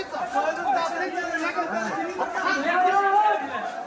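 People talking over one another: several voices chattering at once.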